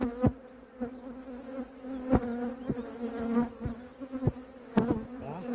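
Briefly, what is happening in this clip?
Honeybees buzzing in a steady drone around an opened hive, the pitch rising and falling as single bees fly close past, with a scattering of short sharp clicks.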